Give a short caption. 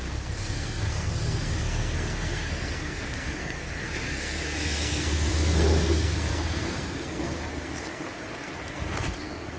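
Wind and rain over open flood water, with wind buffeting the microphone.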